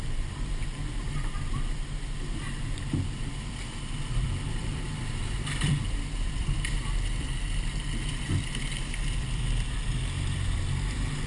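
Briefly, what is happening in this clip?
Pickup truck driving slowly, heard as a steady low engine and road rumble through a camera mounted on the outside of the truck, with wind buffeting the microphone.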